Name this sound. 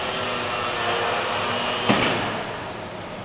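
nail gun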